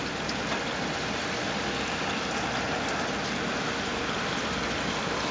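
Steady hiss of wet, slushy snow falling, with scattered faint ticks of flakes landing.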